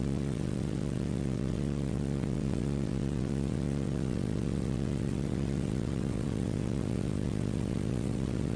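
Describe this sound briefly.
A steady low hum with several tones stacked on top of one another, unchanging throughout.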